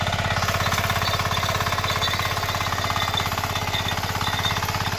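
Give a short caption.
Single-cylinder diesel engine of a 9 hp power weeder running steadily under load while its rotary tines till the soil, a fast, even chugging.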